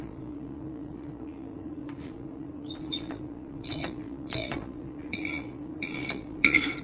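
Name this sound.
cutlery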